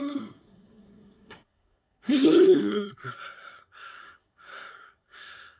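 A man gasps loudly for air, then breathes hard in short, even breaths, about one every two-thirds of a second.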